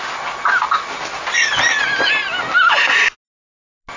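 A woman's high-pitched, wavering squeals of excitement, muffled by a towel held to her face: a few short squeaks about a second in, then a longer squeal. The sound cuts off abruptly a little over three seconds in.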